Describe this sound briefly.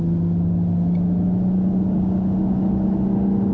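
Bass boat's outboard motor running under way.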